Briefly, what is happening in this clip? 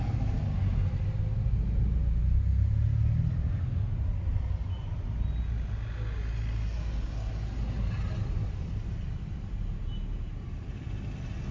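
Car being driven on a road: a steady low rumble of engine and tyres, with a few slow swells as it speeds up or traffic goes by.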